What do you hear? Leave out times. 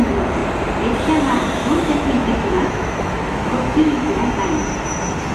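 Steady running noise of a JR 721 series electric train pulling away down the line, slowly fading, with low voices faintly heard over it a few times.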